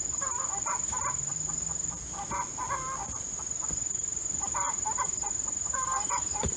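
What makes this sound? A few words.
chicken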